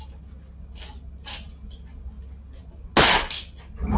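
Ratchet tie-down strap being worked on a motorcycle lift: a few faint clicks, then one loud, sharp snap about three seconds in, followed by a duller knock near the end.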